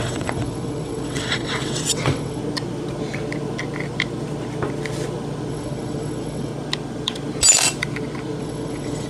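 A thin metal tool working at the Torx mounting screws on a laptop hard drive: faint scrapes and small ticks, then one sharp metallic clink about seven and a half seconds in.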